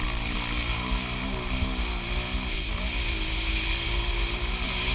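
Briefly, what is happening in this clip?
Motocross bike engine under racing load, heard from the bike itself, its revs rising and falling over and over with throttle and gear changes.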